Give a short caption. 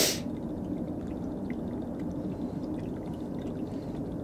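Diesel fuel draining from a semi truck's primary fuel filter into a plastic jug: a steady pouring trickle.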